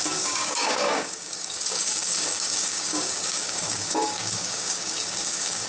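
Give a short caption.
Batter-coated bread shallow-frying in oil in a steel kadai over a low flame: a steady sizzle full of small crackling pops.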